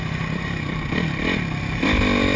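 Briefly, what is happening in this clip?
2005 Honda CRF250 dirt bike's single-cylinder four-stroke engine revving up and down as it is ridden on a dirt track.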